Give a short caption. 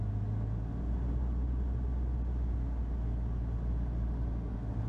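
Cessna 150's four-cylinder engine and propeller droning steadily, heard from inside the cabin.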